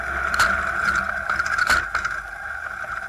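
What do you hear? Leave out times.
Air-cooled VW engine of a beach buggy running steadily while driving over rough dirt and grass, heard from on board, with a few short knocks from bumps in the ground.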